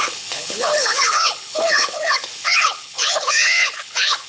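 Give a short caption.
Eel stir-frying in a hot wok over a gas burner: a steady sizzle with the spatula stirring and scraping.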